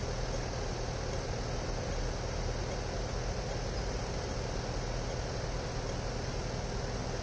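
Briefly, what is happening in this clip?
Steady city street noise with a vehicle engine running.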